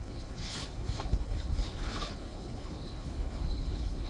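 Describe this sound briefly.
Cardboard gift box being opened and a clear plastic tray of Ferrero Rocher chocolates slid out and handled, giving scattered clicks and rustles over a steady low rumble.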